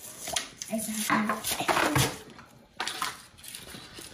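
A few sharp knocks and clicks from a small plastic tub of noise putty being handled, as the putty is pushed back into it to make it fart.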